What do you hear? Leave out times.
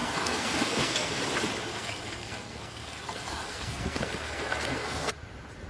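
Sea waves washing against rocks, with wind buffeting the microphone.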